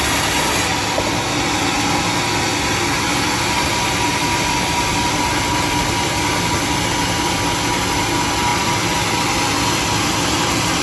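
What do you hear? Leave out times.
Sawmill band saw cutting lengthwise through a large teak log: a steady dense sawing noise over the machine's running.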